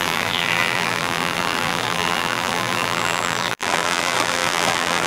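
Outdoor background ambience: a steady hiss with a few faint, short bird calls, then at a cut about two-thirds in it jumps to a louder, dense steady hiss.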